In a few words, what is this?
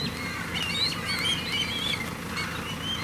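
birds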